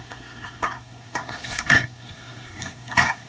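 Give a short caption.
Plastic parts of an Airfix QuickBuild snap-together kit clicking as pieces are pressed and snapped into place, a few sharp separate clicks spread through.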